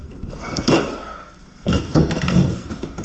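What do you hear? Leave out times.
Plastic retaining clips of a Lippert screwless RV door window frame snapping loose, one after another, as the frame ring is pressed in and worked free. The sound is an irregular string of sharp clicks and knocks.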